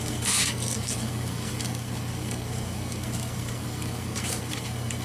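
Collage paper being handled: a short rustle about half a second in, then fainter rustles and light ticks, over a steady low hum.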